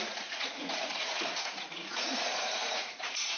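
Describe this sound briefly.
Small toy dog being dragged across a tile floor by a miniature pinscher, scraping and clattering irregularly.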